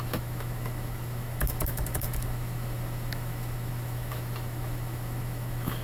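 Computer keyboard keystrokes: a few separate clicks, then a quick run of louder key presses about one and a half seconds in, then a couple more scattered clicks, over a steady low hum.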